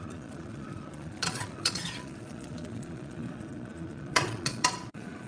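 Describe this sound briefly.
A spatula stirring a stir fry in a pan on a gas hob with the heat just switched off, making intermittent scrapes and clinks against the pan over a faint sizzle.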